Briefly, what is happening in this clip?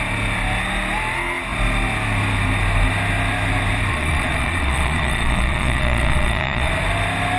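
Race car engine at racing speed, heard from inside the cockpit; the revs climb and drop back over and over as the driver gets on and off the throttle around the track.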